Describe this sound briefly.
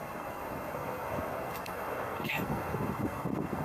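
Steady outdoor background noise like wind on the microphone.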